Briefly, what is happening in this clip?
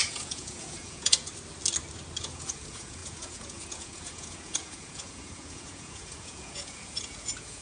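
Scattered light metallic clicks and clinks of hands handling parts and fittings in a car's engine bay.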